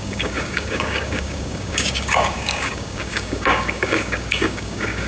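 Close-miked chewing of a mouthful of food, with a few sharp clicks and scrapes of a metal knife and fork against a wooden serving board.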